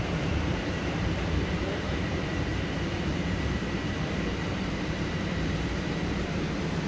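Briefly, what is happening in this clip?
A Bombardier Toronto Rocket subway train heard from inside the car as it runs slowly along the station platform, coming in to stop: a steady low rumble of wheels and running gear.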